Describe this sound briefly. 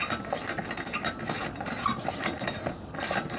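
Hand pump of a Coleman 288A700 gasoline pressure lantern being worked to pressurise the fuel tank.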